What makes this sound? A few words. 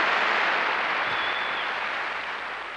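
applause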